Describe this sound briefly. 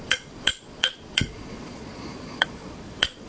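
Non-marring hammer striking the Novak rear sight of a Smith & Wesson third-generation pistol slide, drifting the sight sideways out of its dovetail.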